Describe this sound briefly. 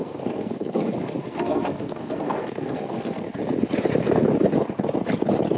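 Bass boat with a Mercury 300R outboard running fast.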